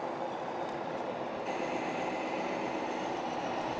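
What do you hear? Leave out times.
Radio-controlled scale model vehicles running: a steady mechanical running noise that PANN hears as rail traffic.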